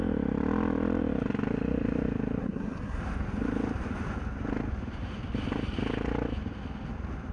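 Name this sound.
dirt bike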